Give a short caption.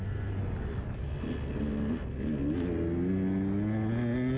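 Husqvarna 125 cc dirt bike engine being ridden hard.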